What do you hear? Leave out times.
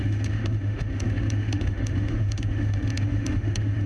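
Steady wind rush and road rumble on a camera riding on a racing bicycle at speed, with many small ticks and rattles through it.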